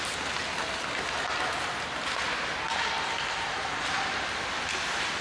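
Ice hockey rink ambience during a game: a steady wash of noise with scattered sharp clicks and knocks, and faint voices.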